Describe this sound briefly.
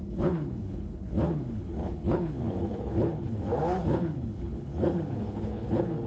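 Classic superbike racing motorcycle engine warming up on a paddock stand.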